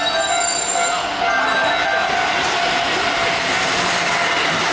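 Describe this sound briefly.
Keihan electric train passing close by.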